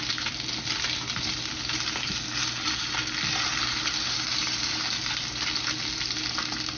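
Salmon fillets sizzling skin-side down in a hot frying pan: a steady frying hiss with scattered small crackles as the skin sears to a crisp crust.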